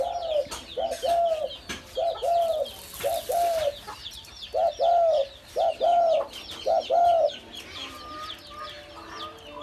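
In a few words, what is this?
dove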